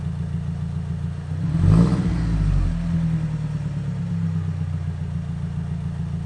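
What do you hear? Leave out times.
Alfa Romeo 159 TBi's turbocharged four-cylinder petrol engine idling through a Wizard straight-through rear exhaust section with no silencers, blipped on the throttle and falling back to idle each time.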